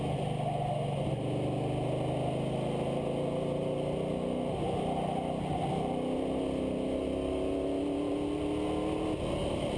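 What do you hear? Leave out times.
International Harvester Scout II engine heard from the front air dam at track speed, with a steady rush of wind and road noise.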